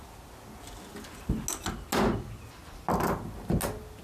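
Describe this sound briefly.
Several knocks and clunks as the cast iron pot is handled at the sandblast cabinet.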